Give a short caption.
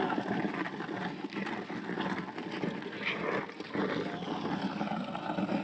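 A vehicle's engine running steadily while moving along the road, with road noise.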